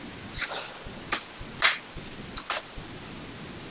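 A handful of faint, sharp clicks from computer keyboard keys being pressed, spaced irregularly over a low room hiss.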